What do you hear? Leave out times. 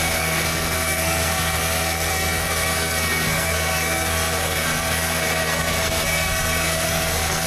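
John Deere 1025R sub-compact tractor's three-cylinder diesel engine running steadily under load as it pulls a disc harrow through garden soil, with a wavering whine over the drone.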